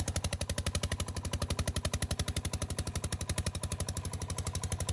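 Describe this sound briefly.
Single-cylinder diesel engine of a công nông farm truck running under load as it hauls cassava uphill: a steady, rapid chugging.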